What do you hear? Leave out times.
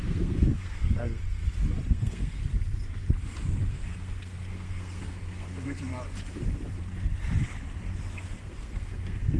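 Boat engine idling with a steady low hum, overlaid by irregular low rumbles and thumps of wind and handling on the microphone.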